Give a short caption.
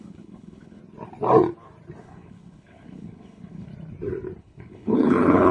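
Lions growling low over a downed buffalo.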